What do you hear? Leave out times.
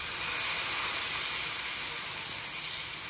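Eggless vegetable-omelette batter sizzling in oil in a hot nonstick frying pan.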